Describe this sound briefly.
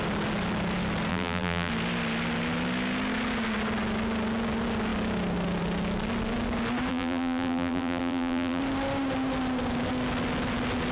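Small fuel-burning engine of a radio-controlled model airplane running at high revs, heard close up from on board.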